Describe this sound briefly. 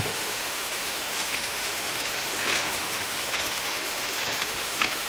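Steady rain falling.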